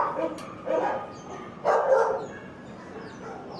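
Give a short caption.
Dog barking repeatedly in animal-shelter kennels.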